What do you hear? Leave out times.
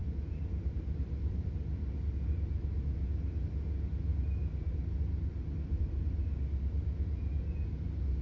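Steady low rumble of a New Mexico Rail Runner passenger coach rolling along, heard from inside the car.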